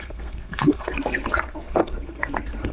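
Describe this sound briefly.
Close-miked mouth sounds of drinking: sipping and swallowing a liquid from a small glass cup, with many short wet clicks of lips and tongue.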